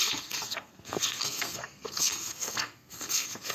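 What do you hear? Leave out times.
Paper instruction manual rustling as its pages are handled and turned.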